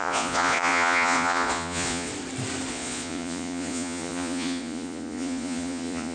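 Crackling and clicking of plastic wrapping and handling for about two seconds. Then a steady low hum from a freshly switched-on Solowheel XTREME electric unicycle, which cuts off abruptly near the end.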